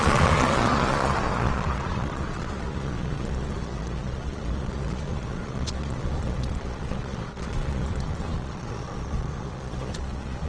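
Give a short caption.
Wind rumbling on the microphone of a camera on a moving bicycle.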